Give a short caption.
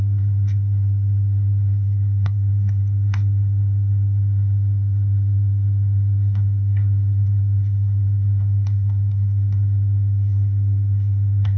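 A steady low hum held at one pitch, with a few faint clicks and taps scattered through it.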